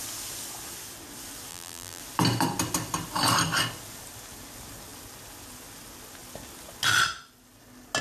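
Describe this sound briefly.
Kitchen clatter of china plates and a spoon knocking and scraping against a stainless steel pot as ingredients are tipped into near-boiling water, over a steady hiss of the water heating on a gas burner.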